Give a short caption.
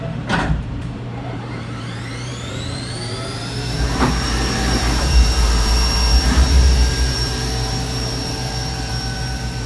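Haas vertical CNC mill doing a tool change.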